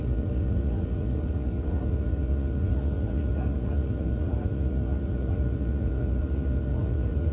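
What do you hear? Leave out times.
Boeing 737-700's CFM56-7B jet engines running steadily: a constant deep drone with several steady tones over it, holding the same pitch throughout.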